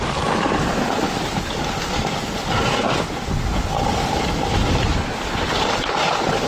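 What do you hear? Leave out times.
Wind buffeting the camera's microphone while riding down a snowy trail at about 10 mph, over the steady hiss and scrape of sliding on packed, chopped-up snow.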